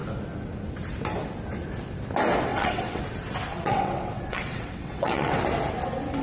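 Badminton racket strikes on a shuttlecock in a rally: sharp smacks a little over a second apart, two of them much louder than the rest. Each hit echoes in a large hall.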